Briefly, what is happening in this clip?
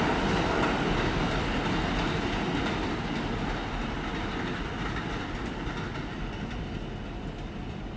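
R188 subway train running along the track, heard from on board: wheel and rail noise with the clickety-clack of rail joints.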